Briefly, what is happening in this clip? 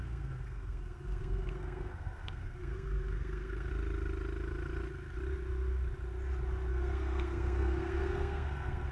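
Small motorcycle engine heard from a helmet-mounted camera, its revs rising and falling over and over as it accelerates out of and slows into the circuit's tight corners, over a steady low rumble.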